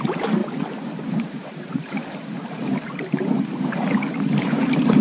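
River water sloshing and splashing, with scattered small knocks; it grows louder near the end.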